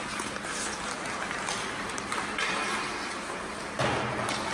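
Ice hockey in play: skates scraping the ice and sticks clacking against the puck and each other, with a heavier thump about three and a half seconds in, over a steady low hum.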